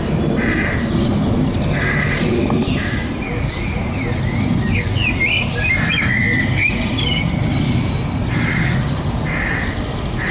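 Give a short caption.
Songbirds singing and chirping in several bursts of quick, high chirps and trills. A faint low background rumble runs beneath them.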